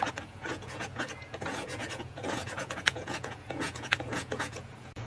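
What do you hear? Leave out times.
Metal spoon stirring a thick sauce in a saucepan, scraping and clicking against the pan in quick, irregular strokes.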